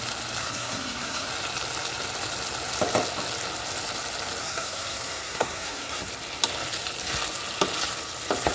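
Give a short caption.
Diced beetroot curry sizzling and steaming in a stainless steel saucepan, its cooking water boiled down, while a wooden spoon stirs it with scattered scrapes and knocks against the pan.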